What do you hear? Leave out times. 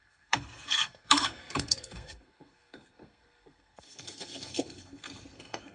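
Hands handling plastic furnace parts and rubber hoses.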